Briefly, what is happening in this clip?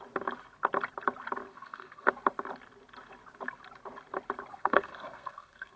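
Choppy water lapping and slapping against a kayak's hull as it moves along, a dense, irregular run of sharp splashy slaps.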